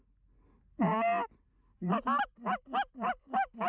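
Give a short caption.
Hand-blown goose call sounding Canada goose honks and fast clucks.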